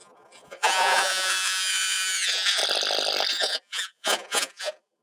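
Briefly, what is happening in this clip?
Cordless drill driving a lag screw through a fiberglass gutter into the wood behind.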